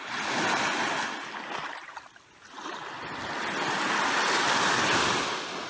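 Small waves washing up onto a sandy beach: two gentle swells of surf, the first about a second in, the second building to a louder peak near the end and then fading.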